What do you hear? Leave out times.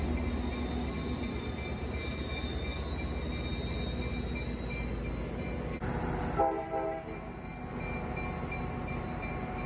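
Tri-Rail diesel locomotive and bilevel coaches moving along the station platform: steady low engine rumble and rolling-stock noise.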